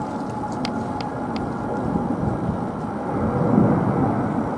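Boeing 787-9 Dreamliner's twin jet engines on climb-out after takeoff: a steady jet rumble that swells louder about two and a half and nearly four seconds in.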